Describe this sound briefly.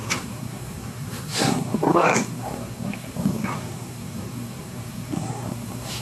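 Domestic cat meowing again and again, about nine calls of varying length with pauses between, and purring underneath.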